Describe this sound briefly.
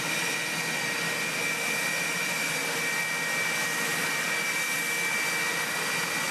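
Steady high-pitched jet turbine whine from a parked Sukhoi Su-35 fighter, two close piercing tones over a constant rushing hiss, holding level without rising or falling.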